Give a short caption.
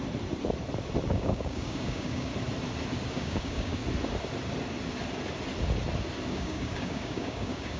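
Thai passenger train heard from an open carriage window.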